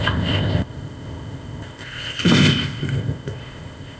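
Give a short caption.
Glass electric tea maker heating water to a boil, a steady hum and bubbling rumble.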